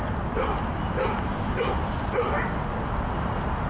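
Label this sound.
dog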